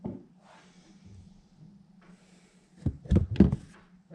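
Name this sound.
tabletop handling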